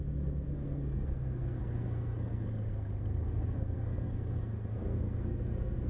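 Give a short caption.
Car engine and road noise heard from inside the cabin while driving.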